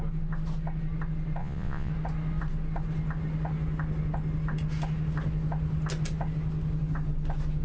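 Scania coach's diesel engine running under way, heard from the driver's seat as a steady low drone, with a quick, even ticking about three times a second over it.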